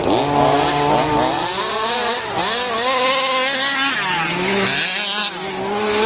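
Several small two-stroke petrol engines of 1/5-scale off-road RC cars revving up and down together, their pitches overlapping. One rises and falls in pitch as a car passes close by, about halfway through.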